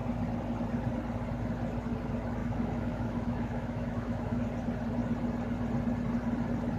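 A steady machine hum: a constant low tone over an even hiss, unchanging throughout.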